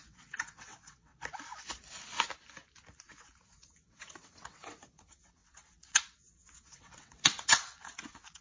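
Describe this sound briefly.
Cardboard backing of a plastic blister pack being torn off by hand in irregular rips and crackles with short pauses, the clear plastic blister crinkling as it is pulled free.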